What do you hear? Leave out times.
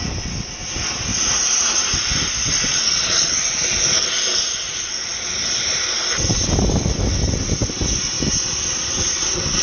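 Steel-cutting torch hissing steadily as it cuts through a thick steel piece, throwing sparks.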